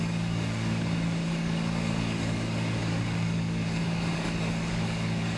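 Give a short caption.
Cabin sound of a Cessna 310's twin piston engines and propellers running steadily on the landing approach.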